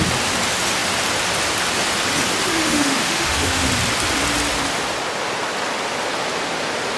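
Heavy rain pouring down: a steady, dense hiss that becomes a little quieter about five seconds in.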